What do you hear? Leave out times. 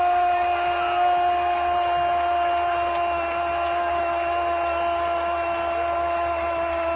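Radio football commentator's drawn-out goal cry.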